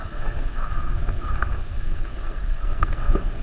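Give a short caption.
Wind rumble and handling noise on a GoPro's microphone.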